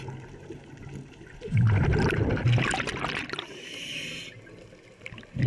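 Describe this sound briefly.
A scuba diver breathing through a regulator underwater.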